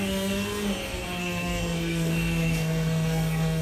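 Chainsaw running steadily at a distance, a continuous engine drone whose pitch steps down slightly about a second in.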